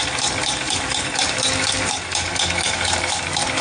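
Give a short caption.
Wilesco toy steam engine running steadily and driving a toy Empire water pump through a thin line belt.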